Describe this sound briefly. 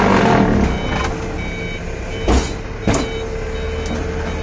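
QTY9-18 hydraulic concrete block making machine running through its cycle. A steady pump hum runs under repeated metal clanks and knocks.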